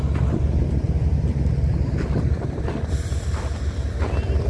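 BNSF diesel-electric locomotive's engine running with a steady low rumble, with wind on the microphone and a brief hiss about three seconds in.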